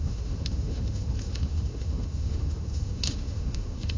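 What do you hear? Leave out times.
Wood logs burning in a fireplace: a steady low rush of flame with irregular sharp crackles and pops scattered throughout.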